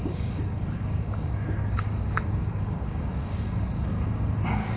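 Crickets trilling steadily in one continuous high-pitched drone, with a couple of faint light clicks about two seconds in.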